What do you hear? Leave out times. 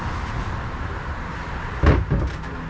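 Wooden teak table top knocking against the inside of a seat storage compartment as it is lowered in.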